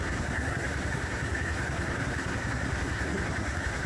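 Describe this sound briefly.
Engine-driven water pump running steadily with an even, fast beat, pumping water out of a pond.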